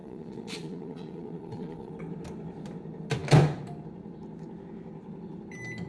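Microwave oven being used to heat water for coffee: a sharp thump about three and a half seconds in as the door is shut, then a few short keypad beeps near the end and the oven starting up with a low steady hum.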